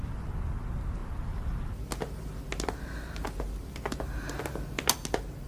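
A low steady rumble, then from about one and a half seconds in irregular footsteps clicking on a hard, polished lobby floor as two people walk, over a low steady hum.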